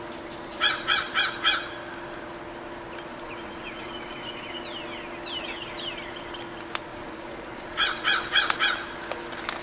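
A crow cawing, two series of four harsh caws: one about half a second in, the other near the end. Faint chirps from a small bird come between them.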